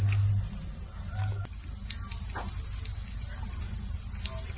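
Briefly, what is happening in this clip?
A steady, high-pitched insect chorus.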